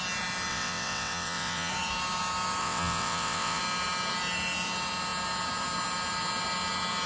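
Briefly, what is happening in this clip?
Small electric motor of a paint-pouring spinner turning the canvas, giving a steady hum with a buzzing edge.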